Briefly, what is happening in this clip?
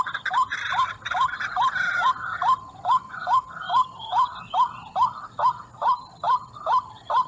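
Recorded lure call of the white-breasted waterhen (burung ruak, wak-wak) played through a phone's speaker.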